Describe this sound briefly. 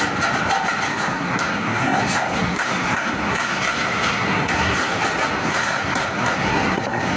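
Steady industrial din with scattered light metallic clicks and clanks as a sheet-steel cable tray is cut with tin snips and bent by hand.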